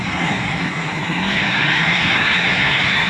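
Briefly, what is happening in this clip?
Massey Ferguson 385 tractor's diesel engine running at raised revs to drive the hydraulic lift, tipping the loaded trailer.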